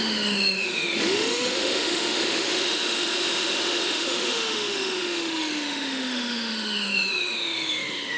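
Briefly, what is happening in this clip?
Vacuum cleaner suction motor of a 1600 W SEG water-filter vacuum being test-run after a carbon brush repair.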